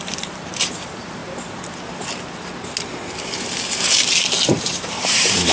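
Camping gear being handled and packed up: a few sharp clicks and knocks, then steady rustling from about three and a half seconds in.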